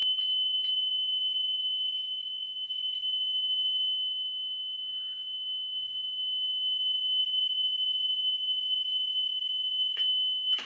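Steady 3 kHz test tone played back by a Pioneer CT-W205R cassette deck during head azimuth adjustment, its loudness swelling and dipping a little as the screw is turned to get the tone as bright as possible. The tone cuts off suddenly about ten and a half seconds in, followed by a couple of clicks near the end.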